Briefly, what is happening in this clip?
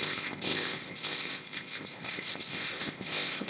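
Wood lathe spinning a redwood workpiece while a hand-held turning tool cuts into it.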